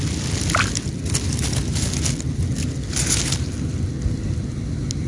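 Light rustling and crackling close to the microphone, a few separate crackles over a steady low rumble, with a louder rustle right at the end.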